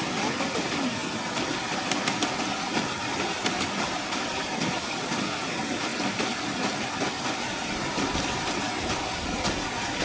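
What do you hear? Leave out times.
Steady rushing of a river and small waterfall, with a few faint clicks of a knife blade on a freshwater mussel shell.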